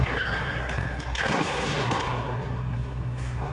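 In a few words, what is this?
cricket bat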